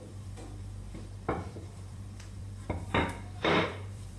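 A handful of sharp knocks and thuds on a tiled kitchen counter as puff pastry is worked on it, the loudest about three and a half seconds in.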